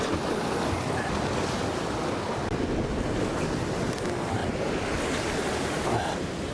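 Ocean surf washing and breaking against the rocks of a jetty, a steady rush of water with wind buffeting the microphone.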